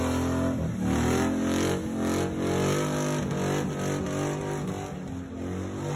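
Pickup truck engine revving hard through a burnout, its pitch dropping about half a second in, then climbing and falling again and again as the throttle is worked.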